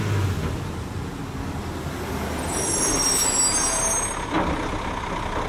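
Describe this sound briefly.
Garbage truck dumping its load.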